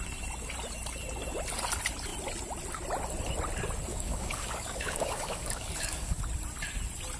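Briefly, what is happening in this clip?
Hands sloshing and splashing in shallow muddy water while groping in the mud for fish: irregular small splashes and trickles.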